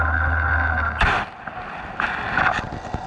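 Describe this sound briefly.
Steady mechanical hum with a low drone and a couple of steady tones, heard through water by a descending underwater camera.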